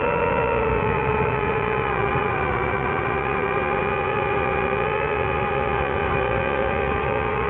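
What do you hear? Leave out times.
DJI FPV drone's motors and propellers whining steadily in flight, heard from the drone itself.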